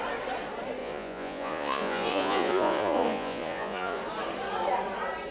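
Many voices talking over one another: overlapping chatter from a group of people in a room.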